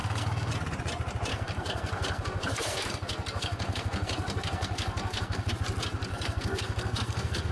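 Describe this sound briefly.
Small vintage vertical-cylinder, hopper-cooled stationary gas engine running steadily under no load.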